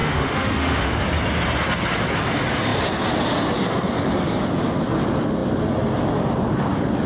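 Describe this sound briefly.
Red Arrows BAE Hawk T1 jets, each with a single Rolls-Royce Turbomeca Adour turbofan, passing overhead in formation.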